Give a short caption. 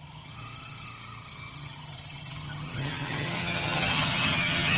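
Minsk X250 dirt bike's single-cylinder engine held at high revs while the rear wheel spins in loose sand.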